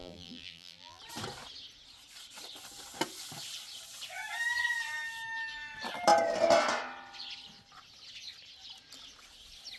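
A rooster crows once, a long call about halfway through that rises, holds and breaks up at the end. Before it come a few light clinks of metal dishes being washed.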